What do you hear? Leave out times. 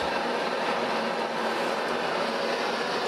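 1914 Pythagoras 8 hp oil-fuelled hot bulb engine running steadily close up: a loud, even mechanical clatter.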